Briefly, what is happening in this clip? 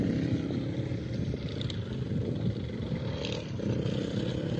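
Motor vehicle engines, among them dirt bikes, running steadily with revs that rise and fall several times.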